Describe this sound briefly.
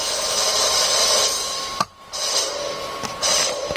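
Sound of a video playing through laptop speakers, picked up off the room.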